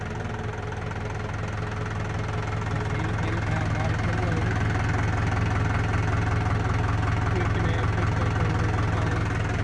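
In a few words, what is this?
tractor engine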